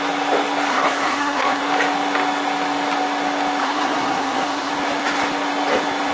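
Steady hum with a constant hiss of background room noise, broken by a few light clicks and one sharper click about one and a half seconds in.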